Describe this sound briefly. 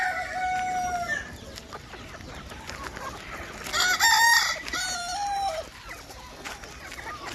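Native free-range chickens. For most of the stretch there are faint high chick peeps over a low rumble.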